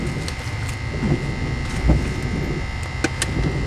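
Mail being pushed back into a metal roadside mailbox: paper rustling and small knocks, with two sharp clicks a little after three seconds in, over a steady low rumble.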